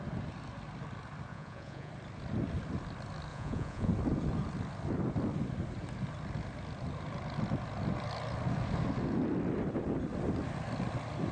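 Supermarine Spitfire's V12 piston engine running as the fighter taxis on grass, with gusts of wind buffeting the microphone.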